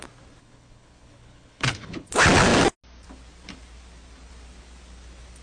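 A short rustle, then a loud crunch about two seconds in as a block is stepped on and crushed underfoot; after that only a faint low hum.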